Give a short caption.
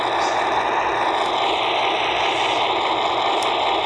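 Laptop speakers playing a sound-sequencer track that repeats one explosion sample over and over, so fast that it blurs into a steady wall of noise.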